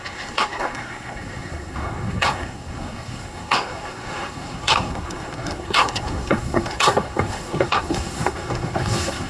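Blacksmith's hammer striking metal at a forge: six sharp, ringing metallic clanks one to two seconds apart, followed by a run of lighter clinks.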